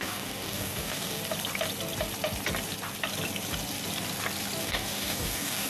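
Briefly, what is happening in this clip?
Chopped red onion sizzling in hot oil in a non-stick frying pan, with a steady hiss and frequent little crackles and pops, as a wooden spatula stirs it.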